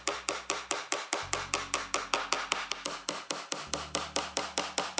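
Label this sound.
hammer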